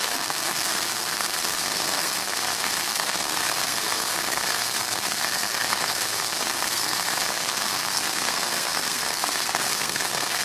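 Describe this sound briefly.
MIG welder arc running steadily as a test bead is laid on the steel shell of a rusted Flowmaster muffler, to check the welder's settings.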